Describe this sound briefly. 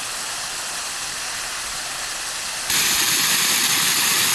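Small waterfall splashing down over rocks: a steady rush of falling water.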